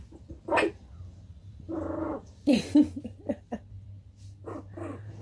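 Three-week-old Pomeranian puppy playing: a short growl about two seconds in, then two sharp little barks in quick succession, followed by a few faint small yips.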